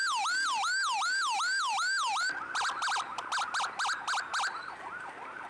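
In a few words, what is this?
siren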